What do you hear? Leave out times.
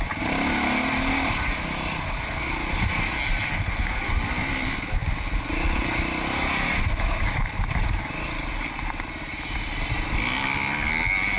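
Dirt bike engine under race throttle, its revs climbing and dropping again and again as the rider accelerates and shifts over rough trail.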